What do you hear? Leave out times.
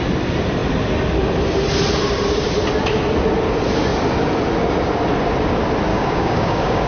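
Stockholm metro train running at the platform.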